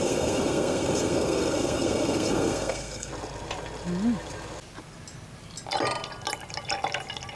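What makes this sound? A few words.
gas stove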